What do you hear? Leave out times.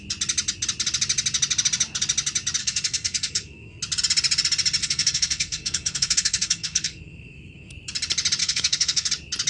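Eurasian tree sparrow singing.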